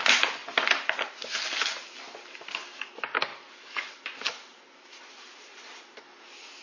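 Plastic packaging crinkling and rustling in quick sharp bursts as it is handled, with the contents being got out for a protein shake. The crinkling dies down about four and a half seconds in.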